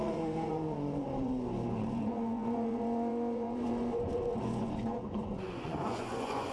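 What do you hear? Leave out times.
BMW M3 hillclimb race car driven hard: the engine revs climb and fall again and again through shifts and corners, with tyres squealing in places.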